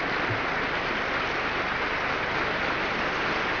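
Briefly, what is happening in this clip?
Large audience applauding steadily, a dense even clatter of many hands clapping.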